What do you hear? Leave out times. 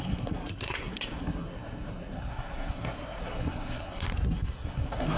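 A car creeping slowly on asphalt with its engine running and tyres rumbling.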